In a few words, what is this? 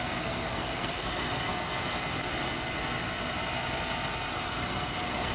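polishing machine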